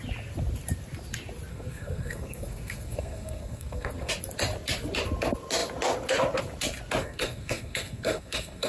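Hands patting a ball of corn masa flat into a bocol, a quick run of soft slaps about three a second that starts a few seconds in and stops after about five seconds.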